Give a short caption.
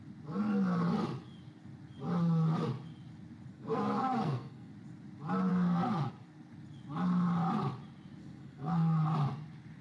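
Lion roaring.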